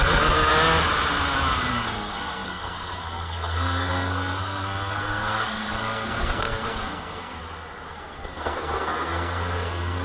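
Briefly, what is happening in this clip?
Rotax 125cc two-stroke kart engine at racing speed, its pitch climbing as it revs out and falling back as it slows, several times over, with wind and tyre noise beneath.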